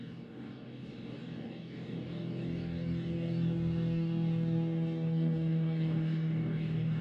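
Piper Pawnee light aircraft's piston engine and propeller at full power on a grass take-off run. It grows steadily louder from about one and a half seconds in as the plane passes close by, and eases slightly near the end.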